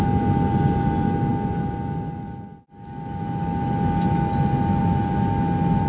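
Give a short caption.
Jet airliner cabin noise during the climb: a steady rumble of engines and airflow with a constant whine on top.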